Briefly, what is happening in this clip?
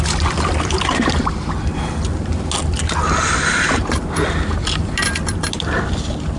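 Scattered clicks, knocks and light rattles of fishing tackle being handled.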